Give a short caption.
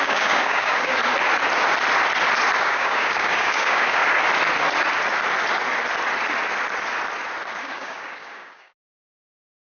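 Audience applauding.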